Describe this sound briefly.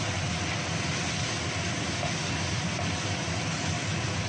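Ground chili spice paste frying in oil in a wok, a steady sizzle as it is stirred with a wooden spatula, with four sharp taps of the spatula against the pan.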